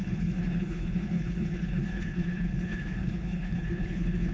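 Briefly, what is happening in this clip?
Steady flight-deck noise of an Airbus A319 on approach: airflow and engine rumble.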